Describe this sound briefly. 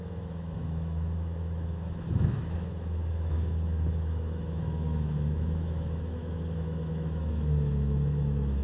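Bobcat T300 compact track loader's diesel engine running under load as it pushes fill, its pitch shifting up and down as the machine works.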